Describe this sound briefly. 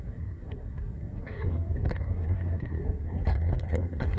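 Wind rushing over an action camera's microphone on a slow uphill bicycle ride, with rolling noise from the rough road shoulder and many small rattling clicks.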